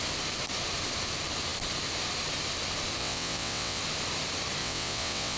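Steady hiss of microphone background noise, with two short sharp clicks about a second apart near the start.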